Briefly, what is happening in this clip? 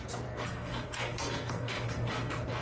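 Close-up eating sounds: metal spoons and chopsticks clicking irregularly against bowls and a tray, with slurping and chewing, over a steady low hum.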